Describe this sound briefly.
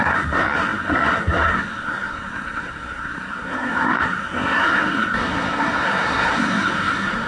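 Kawasaki KX250F's single-cylinder four-stroke engine through an FMF Megabomb header and 4.1 RCT silencer, heard from the rider's helmet, revving up and falling back again and again as the bike accelerates along the trail.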